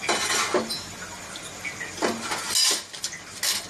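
Metal strainer scraping and clinking against the kadai as fried chana dal is scooped out of the hot oil, about five separate clatters, over the low steady hiss of the frying oil.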